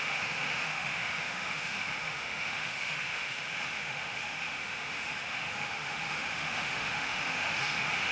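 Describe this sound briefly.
Bicycle rolling fast down a weathered concrete bobsleigh track.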